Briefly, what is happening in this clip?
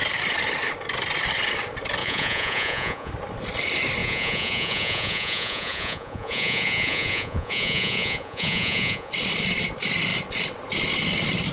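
Turning tool cutting a large wooden blank spinning on a wood lathe.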